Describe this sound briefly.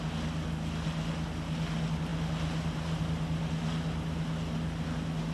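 Tohatsu 30 outboard motor driving an inflatable rescue boat under way: a steady engine drone whose pitch shifts a few times, over the rush of water and wind.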